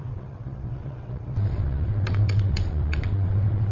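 Calculator keys being pressed: a quick run of about five sharp plastic clicks a little past halfway, over a steady low hum.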